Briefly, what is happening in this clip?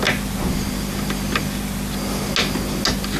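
A few small sharp metal clicks at irregular intervals.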